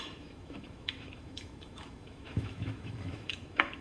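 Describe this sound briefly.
Chewing and crunching of a mouthful of shredded cabbage salad, with many small crackles and sharp clicks from the mouth and from a fork and spoon against the dishes.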